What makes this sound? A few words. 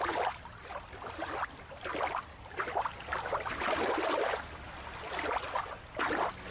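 water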